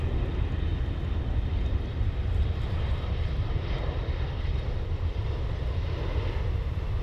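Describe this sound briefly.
Boeing 777-200 airliner's jet engines through approach and landing: a steady low rumble, with a thin whine that falls in pitch around touchdown, the noise easing slowly as the aircraft rolls away down the runway.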